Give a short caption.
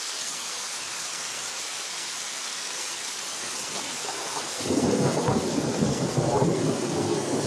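Heavy rain falling on trees and ground with a steady hiss.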